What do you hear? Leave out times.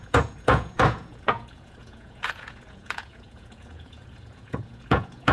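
Claw hammer driving nails into pallet-wood deck boards.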